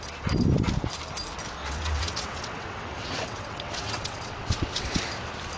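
Metal tags on a dog's collar jingling in many short clinks as the dog walks and sniffs about, with a dull thump about half a second in.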